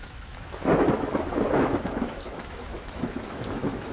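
Recorded rain falling steadily, with a roll of thunder that swells about a second in and slowly fades.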